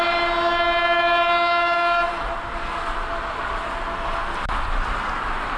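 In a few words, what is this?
locomotive horn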